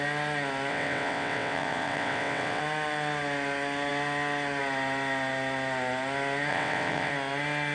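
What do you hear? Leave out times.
Two-stroke petrol chainsaw running under load as it cuts through a large log, its engine note steady with the hiss of the chain in the wood.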